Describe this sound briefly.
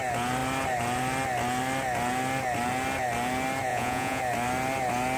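Large 070 two-stroke chainsaw running at full throttle while ripping lengthwise through a squared hardwood beam.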